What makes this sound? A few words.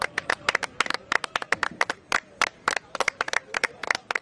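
clapping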